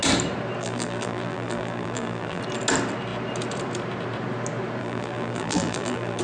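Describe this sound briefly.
Steel pliers and stiff bare copper ground wire clicking and clinking as the wire is bent and wrapped around a screw on a 20 amp outlet.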